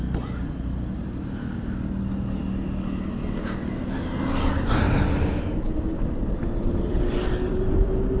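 Ola S1 Pro Gen 2 electric scooter being ridden: a faint motor whine rises slowly and steadily in pitch from about two and a half seconds in as it speeds up, over steady wind and road rumble, with brief swells of wind hiss.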